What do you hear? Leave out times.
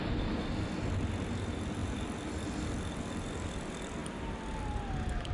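Outdoor ambience: an uneven low rumble.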